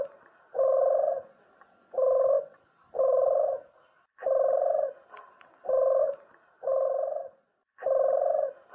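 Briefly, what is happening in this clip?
Collared doves (puter and deruk jawa) cooing on a bird-lure recording.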